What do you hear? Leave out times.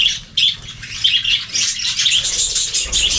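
A flock of budgerigars chattering and chirping continuously, many birds calling over one another.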